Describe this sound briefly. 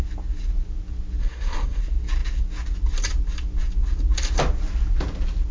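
A paintbrush scratching and rubbing across watercolour paper in a run of short strokes.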